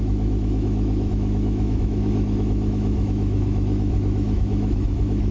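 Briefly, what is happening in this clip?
Turbocharged GM 3800 V6 exhaust: after a quieter stretch with a short run of beeps.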